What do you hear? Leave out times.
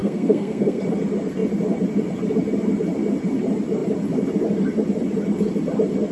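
Steady low rumble and whir of aquarium aeration, air bubbling through sponge filters in fish tanks, with a faint steady high whine above it.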